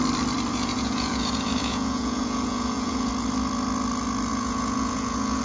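Portable electric air compressor switching on and running steadily, pumping air into a dirt-bike inner tube to give it a little shape before fitting.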